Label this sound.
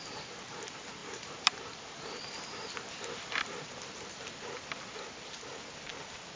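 bird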